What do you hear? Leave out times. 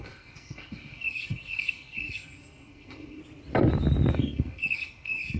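Hands working soft yeast dough with a knife on a floured wooden board: scattered knocks, taps and scrapes against the wood.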